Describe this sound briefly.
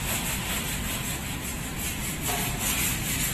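Rubbing and scuffing noise from a hand-held phone carried at walking pace, over a steady low rumble.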